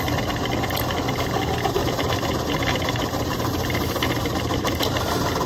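Magnetic stirrer running with its stir bar spinning in water: a faint steady hum, with two faint clicks, about half a second in and near the end.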